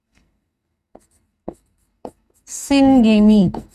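Chalk writing on a blackboard: a few short taps and scrapes, about half a second apart, as a word is chalked up. A woman's voice speaks briefly near the end.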